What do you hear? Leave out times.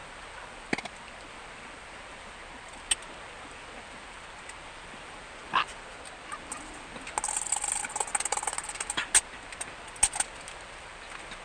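Hands laying lemongrass stalks on a stainless steel serving tray.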